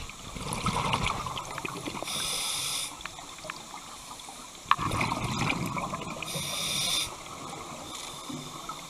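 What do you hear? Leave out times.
Scuba diver breathing through a regulator.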